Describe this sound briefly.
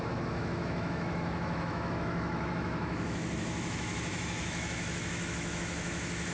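Large marine diesel engines running steadily in a ship's engine room: a loud, constant low drone.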